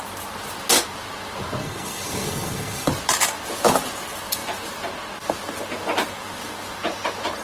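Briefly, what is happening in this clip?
Objects being handled and set down on a table: a few sharp knocks and clatters.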